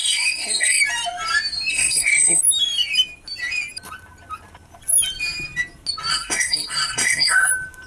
Kostrena, Croatia - swings
old swings by the beach - Nagra Ares-M
10 April 2011